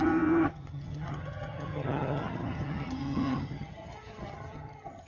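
Young heifers mooing: one loud, close moo lasting about a second at the start, then several fainter moos from others in the herd, overlapping and dying away toward the end.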